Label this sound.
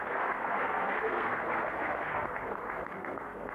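applause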